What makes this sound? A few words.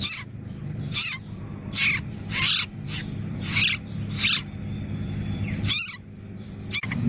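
nestling bird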